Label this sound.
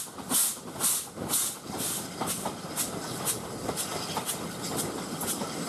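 steam train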